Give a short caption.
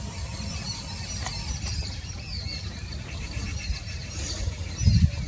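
Outdoor ambience: wind buffeting the microphone in low rumbling gusts, with birds chirping throughout.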